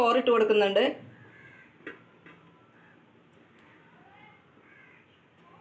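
A crow cawing, loud and harsh, for about the first second. After that come faint soft ticks and rustles as cooked rice is spread over fish masala in a steel pot.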